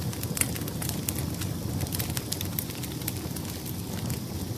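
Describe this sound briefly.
Wood campfire crackling.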